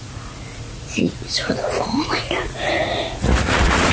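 Mostly near silence with faint whispered voice, then a short burst of handling noise on the phone's microphone near the end as the phone is moved.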